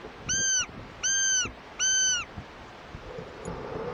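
Three short, high-pitched calls, evenly spaced about two-thirds of a second apart, each rising, holding and falling in pitch.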